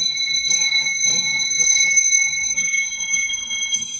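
English table clock's repeating train striking the time on its bells: single hour strikes on one bell, about two thirds of a second apart, then from about three quarters of the way in, double strikes on two bells of different pitch. The double strikes count the quarters: the repeat is sounding quarter to seven, six strikes for the hour and three doubles for the quarters.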